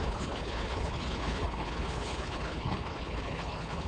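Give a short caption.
Heavy truck's diesel engine running steadily at low speed while it slowly tows a trailer-mounted water well drilling rig.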